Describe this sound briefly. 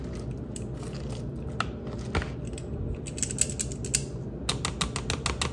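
Salad being tossed with silicone-tipped metal tongs in a bowl: scattered light clicks and rustling of lettuce.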